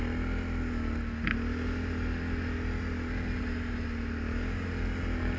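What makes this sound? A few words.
ATV engine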